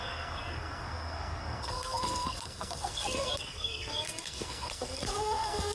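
Domestic hens clucking in many short calls, starting about one and a half seconds in, with scattered sharp clicks and knocks among them.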